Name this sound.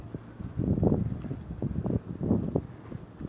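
wind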